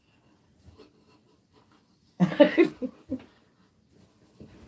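Mostly quiet room with one short human vocal outburst about halfway through, lasting about half a second, followed by a few soft low thumps.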